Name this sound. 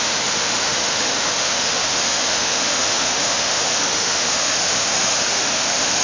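stream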